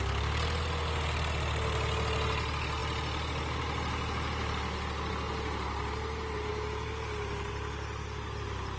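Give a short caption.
Tractor engine running, with a wavering whine above its steady hum.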